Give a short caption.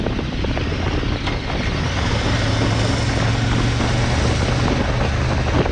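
KTM 1190 Adventure's V-twin engine running under way on a winding road, its note rising and falling with the throttle, mixed with wind and road noise on the bike-mounted camera's microphone.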